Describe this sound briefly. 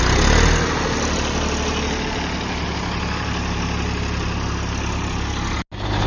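Diesel tractor engines running as the tractors drive across the site.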